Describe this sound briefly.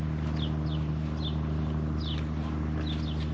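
Birds calling over a steady low mechanical hum: a continual run of short, high, falling chirps.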